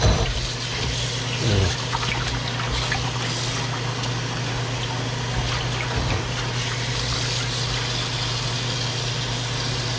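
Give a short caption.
Kitchen faucet running steadily into a stainless-steel sink and over fish pieces being rinsed by hand, a constant splashing hiss.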